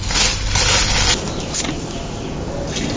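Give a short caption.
A plastic bottle of liquid being handled on a tiled floor: a run of short knocks and clicks.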